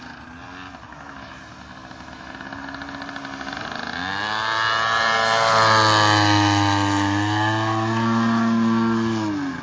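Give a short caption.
Single-cylinder two-stroke petrol engine (DLE 55cc) of a 2.2 m Sbach 342 radio-controlled aerobatic plane in flight, its pitch rising and falling with throttle and passes.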